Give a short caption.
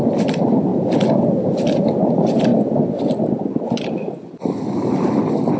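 Wind buffeting the microphone.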